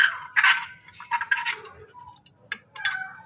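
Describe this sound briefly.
Scattered light clicks and taps of a thin wire being worked through the gap of a window frame and against the glass.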